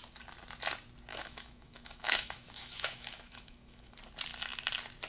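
Paper wrapper of a 1992-93 Topps basketball card pack crinkling and tearing as it is peeled open by hand, in a string of short, sharp crackles.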